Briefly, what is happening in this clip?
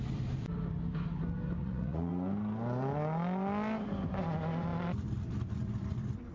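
Car engines running in the pits.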